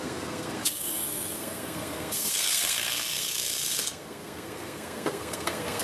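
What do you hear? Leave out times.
Steady hum of running TIG welding equipment.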